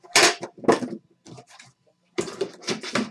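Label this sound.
card handling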